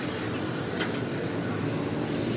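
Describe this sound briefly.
Steady low rumble of a running engine.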